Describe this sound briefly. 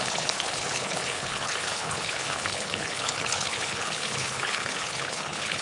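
Chicken karahi frying in hot oil in a karahi pan: a steady sizzle with many small crackling pops.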